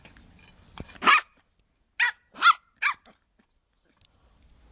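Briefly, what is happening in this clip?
Sealyham Terrier puppy barking in short high yaps.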